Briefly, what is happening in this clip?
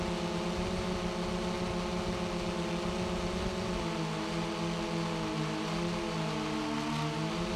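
Xiro Explorer G quadcopter's electric motors and propellers humming in flight, heard from on board.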